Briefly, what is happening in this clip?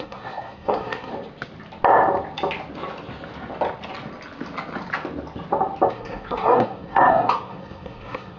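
A pitbull, German shepherd and chow chow mix dog eating raw meat and bones from a glass bowl: irregular wet chewing and crunching.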